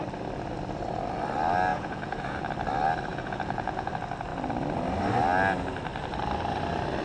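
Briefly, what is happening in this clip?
Small motorcycle and scooter engines running at idle.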